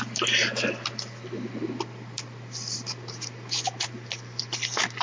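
Trading card being slid into a plastic sleeve and top loader: faint rustling and small clicks of plastic and card being handled, with a few sharper clicks about five seconds in.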